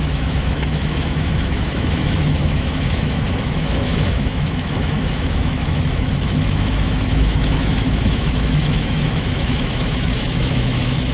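Inside a car driving through heavy rain: a steady low rumble of engine and tyres on the wet road, with an even hiss of rain on the windshield and body.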